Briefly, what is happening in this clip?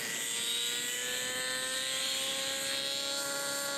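A 90-size nitro RC helicopter (Edge Rave ENV) runs with its glow engine and rotor, the pitch climbing steadily as the head spools up and the helicopter lifts off.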